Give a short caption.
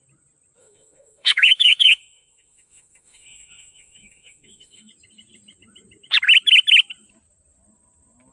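Sooty-headed bulbul calling.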